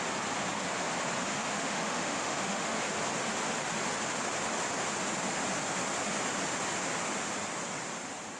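Steady rushing of a waterfall, a dense even hiss of falling water that gets a little louder about half a second in and fades out near the end.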